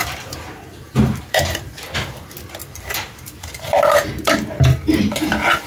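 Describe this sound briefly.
A spoon scraping thick ground-rice batter out of a steel mixer-grinder jar into a glass bowl, with irregular clinks and scrapes against the jar.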